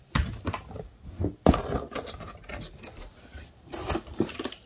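Cardboard box being opened by hand: the lid and cardboard inserts rubbing, sliding and knocking, with several sharp knocks, the loudest about one and a half seconds in.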